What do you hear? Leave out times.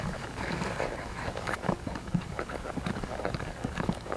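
Hoofbeats of a ridden horse moving along a sandy road shoulder, a run of uneven clip-clops.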